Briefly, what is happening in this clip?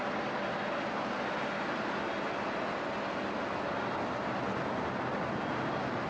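Jet airliner engines heard across the airport as a steady, even roar and rush with no distinct whine, holding the same level throughout.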